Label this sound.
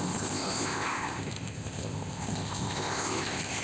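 lake waves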